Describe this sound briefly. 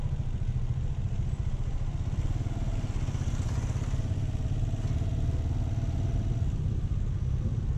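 Motorcycle ridden at low speed through town streets: the engine runs with a steady low rumble.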